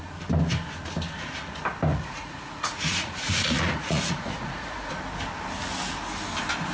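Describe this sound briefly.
Wooden vanity cupboard being shuffled and manoeuvred into place: a string of irregular wooden knocks, bumps and rubbing scrapes, some sharp and loud, others faint.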